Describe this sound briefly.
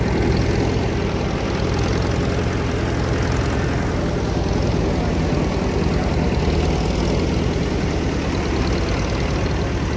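An engine running steadily with an even, low throb.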